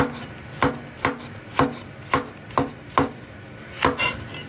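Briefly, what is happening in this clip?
Nakiri knife slicing fresh shiitake mushrooms on a wooden cutting board.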